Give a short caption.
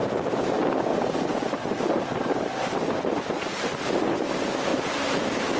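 Wind buffeting the microphone in gusts over the rush of choppy water and spray.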